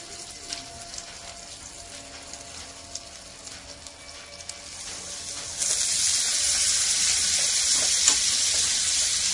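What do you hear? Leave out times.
Butter sizzling and frying on a hot nonstick tawa as bread slices toast in it, with a few taps of handling and the spatula.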